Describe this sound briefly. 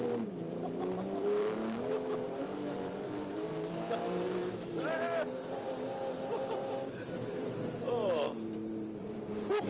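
Car driven hard on studded tyres over an ice track, heard from inside the cabin. Its drive note rises and drops back again and again as it accelerates and slows through the corners.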